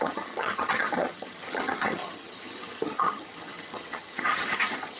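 Small steel parts of a cordless hex driver's head (spring, washers, spindle and cup) clicking and clinking against each other as they are fitted together by hand. A scatter of light metallic taps, with a sharper click about two seconds in.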